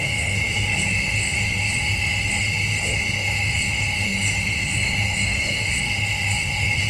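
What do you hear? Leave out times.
A steady chorus of tropical insects.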